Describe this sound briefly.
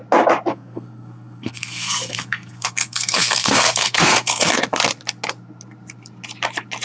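A hockey card hobby box being torn open and its foil-wrapped card packs handled and ripped open, in irregular bursts of crinkling and tearing with short pauses between them.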